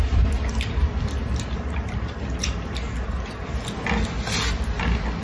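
People eating rice and curry by hand: fingers squishing and mixing food on plastic plates, and chewing, with scattered soft clicks and smacks over a low background hum.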